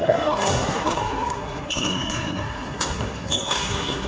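Badminton rackets striking the shuttlecock in a rally, about four sharp hits with the hall ringing after each, along with short squeaks of court shoes on the wooden floor.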